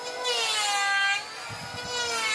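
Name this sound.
power tool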